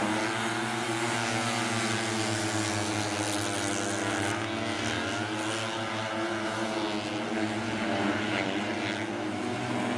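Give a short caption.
Four mini speedway bikes racing a heat together, their engines running hard with the pitch repeatedly rising and falling as the riders open the throttle on the straights and ease off into the bends.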